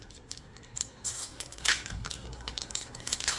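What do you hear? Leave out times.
Foil wrapper of a Pokémon trading-card booster pack crinkling as it is torn open and crumpled in the hands.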